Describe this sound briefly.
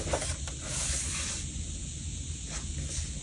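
Pages of a coloring book being turned by hand.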